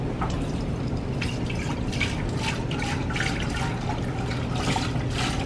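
Broth pouring from a carton into an electric cooking pot, in a string of uneven glugs and splashes.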